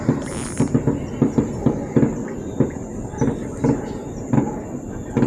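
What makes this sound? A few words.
fireworks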